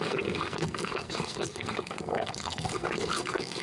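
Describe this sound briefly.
Close-miked biting and chewing of crunchy glazed fried chicken: crisp batter crackling and crunching in quick, irregular bites.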